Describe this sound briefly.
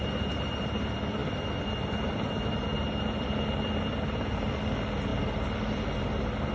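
Rescue helicopter hovering low over the sea: a steady, unbroken drone of rotor and engine with a thin high whine held over it.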